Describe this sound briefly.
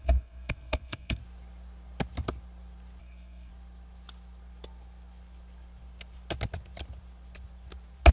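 Typing on a computer keyboard.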